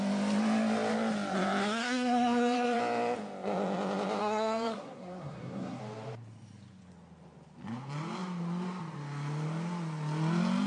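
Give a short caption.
Rally car engines at full throttle on a gravel stage, the pitch rising and falling with each gear change.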